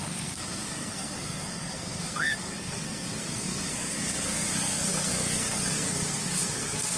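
Steady low outdoor background noise, with one short rising squeak about two and a half seconds in. The sound drops out completely for a moment near the end.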